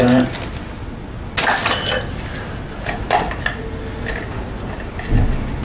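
Hand tools, including a hot glue gun, being handled in glue-pull dent repair: a few sharp clicks and clacks, the loudest about one and a half seconds in and a duller knock near the end.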